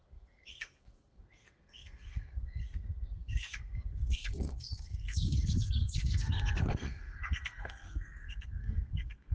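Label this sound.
gull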